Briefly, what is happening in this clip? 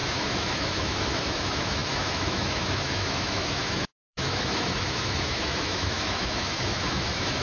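Tall waterfall pouring into its plunge pool: a steady, even rush of water.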